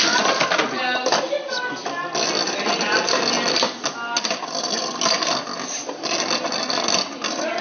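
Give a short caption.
Metal Beyblade spinning tops whirring and rattling in a plastic stadium, with many sharp clicks as they strike each other and the stadium walls.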